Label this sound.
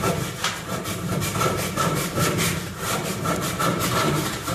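hand saw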